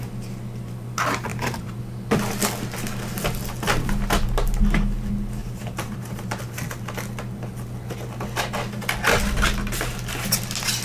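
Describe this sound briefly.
Trading card packs being torn open and their wrappers crinkled, with scattered clicks and rustles of cards being handled.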